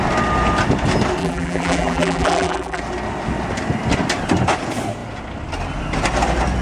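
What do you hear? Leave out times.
2001 Peterbilt garbage truck with an Amrep automated side-loader arm collecting carts: the diesel engine runs under a rising and falling hydraulic whine as the arm lifts and tips each cart, with several bangs of the carts and a few short air hisses.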